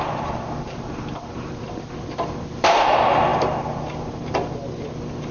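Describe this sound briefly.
Hydraulic shop press being pumped to push an old rubber lower control arm bushing out of its steel bracket, a BMW E46 'lollipop'.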